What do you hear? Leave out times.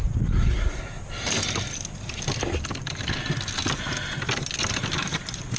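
Metal climbing hardware, carabiners and cams on a harness gear loop, clinking and jangling as it is handled, in a run of sharp clicks.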